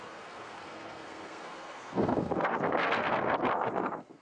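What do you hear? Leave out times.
Wind buffeting the camera microphone.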